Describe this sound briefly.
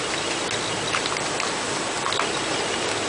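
Light scattered clicks and scratches of fingers and nails prying at the clip-on plastic back cover of a T-Mobile G1 (HTC Dream) phone, working its tabs loose.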